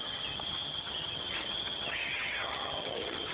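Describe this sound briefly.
Swamp ambience of insects trilling steadily at a high pitch.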